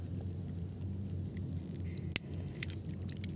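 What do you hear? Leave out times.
Handling noise as DIY whistle bomb firecrackers are pressed into cracked dry mud, with crunching and scraping.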